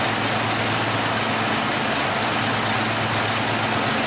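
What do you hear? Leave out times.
A Troy-Bilt lawn tractor's 21 hp Briggs & Stratton Intek engine is started cold on choke.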